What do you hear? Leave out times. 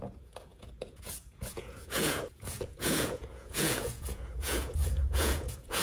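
A small pointed hand tool scraping and picking in the freshly routed engraving of a bamboo cutting board to clean it up, in scattered short strokes.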